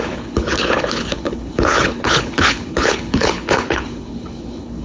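Paper plate being tipped, tapped and scraped to shake shredded cheese onto a glass baking dish: a quick run of sharp taps and scrapes, loudest around the middle, dying away near the end.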